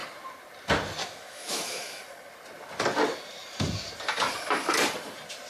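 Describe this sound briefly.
Irregular knocks, clicks and scraping as a GT40's dashboard is worked loose and tilted out of the car.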